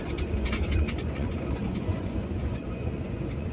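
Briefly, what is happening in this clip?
Engine and road noise inside a moving vehicle's cab.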